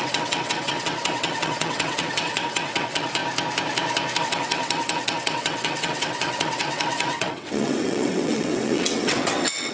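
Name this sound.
hammer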